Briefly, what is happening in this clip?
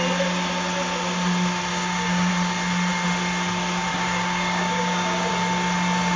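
Clicks and knocks of the opened metal case and parts being handled.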